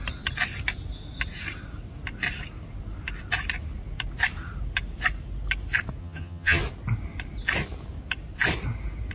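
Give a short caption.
Ferro rod scraped with a striker, a long run of short sharp scrapes.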